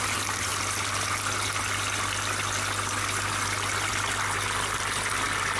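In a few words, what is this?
rain simulator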